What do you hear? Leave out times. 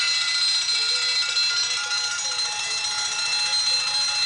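Railway level-crossing warning alarm ringing continuously with a steady, unchanging high ringing tone, the signal that a train is approaching while the barriers are down.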